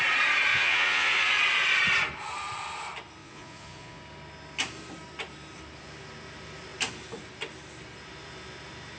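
Okuma LS-30N CNC lathe running: a loud hissing whine, sliding slightly down in pitch, cuts off about one and a half seconds in. A quieter machine noise runs on for about another second, then gives way to a low steady hum with a faint tone. Several sharp clicks sound over the hum.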